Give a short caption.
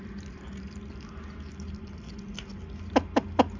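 A hen clucking.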